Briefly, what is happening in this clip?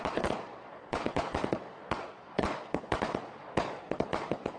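Three consumer firework cakes firing together: an irregular, rapid string of sharp bangs from shells bursting overhead, often several in quick succession, each with a short echoing tail.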